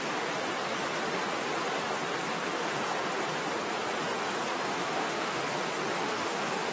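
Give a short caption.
Trinity River rushing over a shallow gravel riffle: a loud, steady rush of water.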